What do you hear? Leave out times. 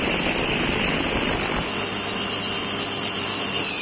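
A 14 mm H7 machine reamer squealing steadily in a hole in medium-hard ST60 steel on a lathe, a high-pitched squeal from the tool being forced through the hard material, though still safe for the cut.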